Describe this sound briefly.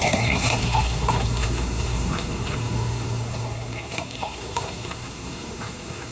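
Green lemonade poured from a glass measuring jug into a glass jar with ice, the pouring sound rising in pitch as the jar fills, with small clicks along the way.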